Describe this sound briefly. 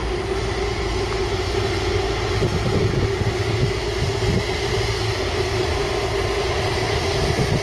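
Airbus A330-243's Rolls-Royce Trent 700 turbofans running at low taxi power as the airliner rolls past on the ground: a steady roar with several held whining tones.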